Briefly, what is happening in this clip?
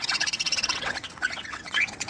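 A flock of budgerigars chattering.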